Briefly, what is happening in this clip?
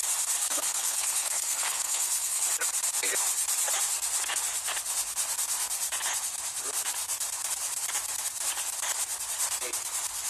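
Loud radio static from a spirit box sweeping through stations, rapidly chopped, with a few brief fragments breaking through the hiss.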